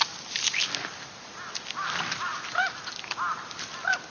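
Crows calling: about half a dozen short calls in quick succession, most of them in the second half, with scattered sharp clicks between.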